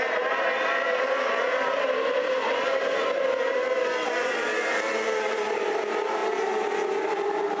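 Engines of a pack of winged speedway cars running together on a dirt track, several engine notes overlapping and wavering as the cars race.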